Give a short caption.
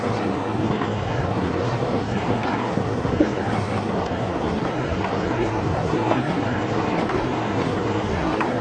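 Steady, even rushing ambience of an indoor swimming pool hall, water in the pool lapping, with a few faint scattered ticks.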